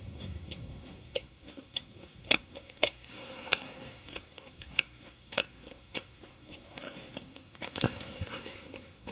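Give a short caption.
Close-miked chewing of doughnut: wet mouth clicks and smacks.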